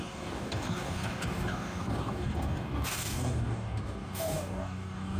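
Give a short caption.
Mack garbage truck with a McNeilus rear-loader body, its diesel engine running as it rolls up and stops.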